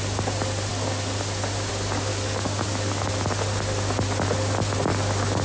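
Footsteps on a hard floor, faint at first and louder near the end at about two steps a second, over the steady low hum and crackle of an old film soundtrack.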